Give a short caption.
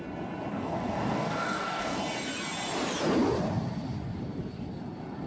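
Twin-engine jet airliner passing low overhead.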